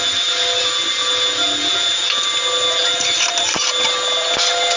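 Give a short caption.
TIG welding arc buzzing steadily as filler rod is fed into the weld pool.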